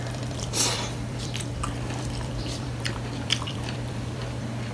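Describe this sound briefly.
Close-miked eating sounds: a man chewing mouthfuls of rice and fish curry, with small wet clicks and smacks, and his fingers mixing rice on a steel plate.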